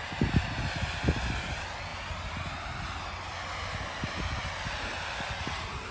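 Steady distant aircraft drone, its tone slowly shifting as it passes, over scattered low thumps.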